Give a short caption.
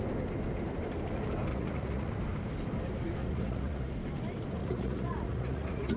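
Roller coaster train running on its track, a steady low rumble of the wheels with wind on the microphone.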